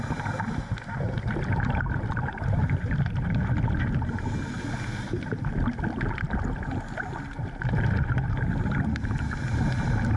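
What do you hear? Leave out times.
Scuba diver's regulator breathing heard underwater.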